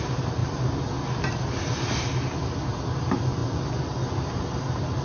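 Metal tongs stirring rice cakes in a simmering pot of soupy tteokbokki: a soft stirring swish and a few light clinks of the tongs against the pot, over a steady low hum.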